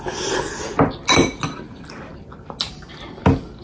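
Metal eating utensil clinking and scraping against a small glass bowl of noodles: a short soft scrape, then a few sharp clinks, the loudest a little over a second in.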